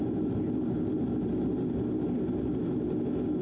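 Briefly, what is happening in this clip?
Bombardier Q400's Pratt & Whitney PW150A turboprop engines and propellers heard from inside the cabin during the landing roll-out and taxi, a loud steady drone.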